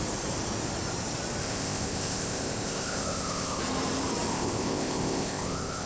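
Empty Norfolk Southern coal hopper cars rolling slowly past as the train creeps toward a stop, with a steady hiss and rumble. A faint high tone slides down about two and a half seconds in.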